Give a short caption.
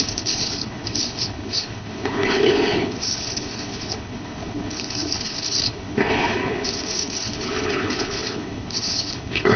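Gold Dollar 66 straight razor scraping through lathered stubble in short, faint, scratchy strokes.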